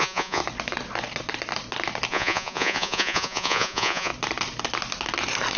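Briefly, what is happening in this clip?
Close-miked crinkling and tearing of the packaging on a small pack of incense matches as it is opened by hand. There is light handling first.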